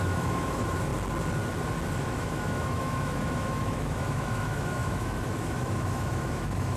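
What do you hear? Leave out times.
Loud, steady noise of a crew boat's diesel main engines running underway.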